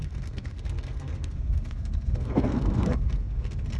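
Rain pattering on a car's roof and windshield, heard from inside the cabin over a low, steady road and engine rumble as the car drives slowly. A louder swish comes about two and a half seconds in.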